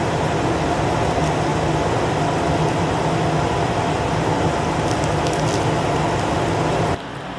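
Steady running hum and hiss of a fan-like machine, with no speech over it; it drops sharply in level about seven seconds in.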